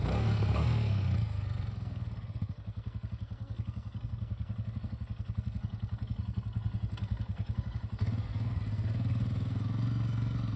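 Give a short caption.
Royal Enfield Himalayan's 411 cc single-cylinder engine, just started, idling with a steady rapid pulse.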